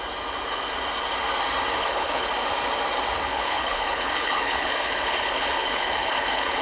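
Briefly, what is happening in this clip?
Steady rushing road and engine noise of a moving vehicle.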